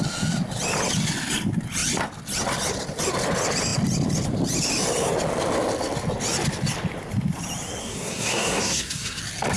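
Radio-controlled monster truck driving on dirt, its motor and drivetrain whining as it revs up and down, with the tyres churning the dirt.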